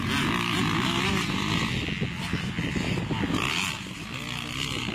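Motocross dirt bike engine revving, its pitch rising and falling with the throttle, loudest about a second in and again briefly just before four seconds.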